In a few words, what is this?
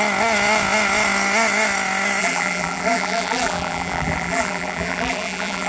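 RC nitro engine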